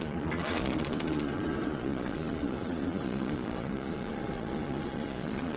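Hydraulic excavator's diesel engine running steadily under load, heard from inside the cab, as the bucket digs soil. A few short clicks about a second in.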